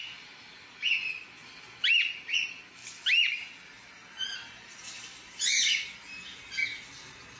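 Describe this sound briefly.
Cockatiels calling over and over.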